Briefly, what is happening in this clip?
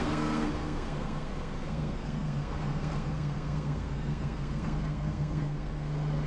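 Ford Mustang race car's engine heard from inside the cockpit, pulling hard on track. Its pitch climbs and drops back at upshifts several times.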